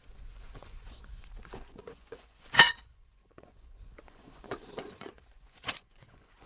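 Handling noises: scattered knocks and rustles, with one sharp, ringing clink about two and a half seconds in and another knock near the end.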